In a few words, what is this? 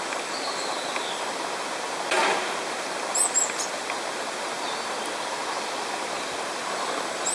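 outdoor ambience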